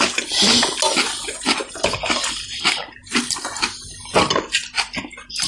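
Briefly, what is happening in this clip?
Close-miked chewing and eating of Napa-cabbage rolls: soft, irregular crunches and wet mouth noises.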